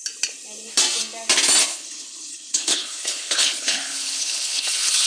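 Metal cookware clattering: a steel spoon and lid knocking against metal pots in several sharp clanks and clinks. From about four and a half seconds in, a steady sizzle of frying rises, which continues from the pan of chicken in masala.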